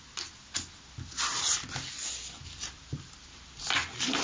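Tarot cards being handled and slid onto a table: a few light ticks, then two longer papery swishes, one a little over a second in and one near the end.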